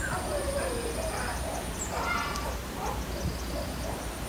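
Newborn puppies squeaking and whining: a string of short cries that bend up and down in pitch, repeated every second or so.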